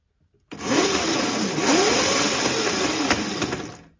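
Razor Pocket Mod electric scooter's motor and drive spinning the rear wheel on new batteries. It starts abruptly about a second in, whirs with a pitch that rises and falls as the throttle changes, and cuts off suddenly at the end. This shows the scooter runs again, so the old batteries were the fault.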